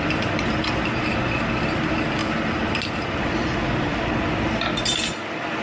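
Metal spoon stirring a thick sauce in a bowl, clinking against the side several times, with a cluster of clinks near the end, over a steady background hum.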